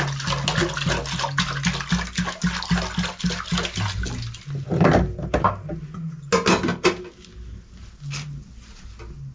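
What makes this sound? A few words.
water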